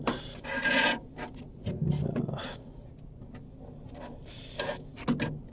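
Plastic and metal parts rubbing and scraping in short, irregular bursts as the printer's pump and capping-station unit is pressed and worked into its place in the chassis by hand.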